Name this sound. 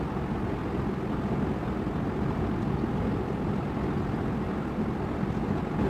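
background noise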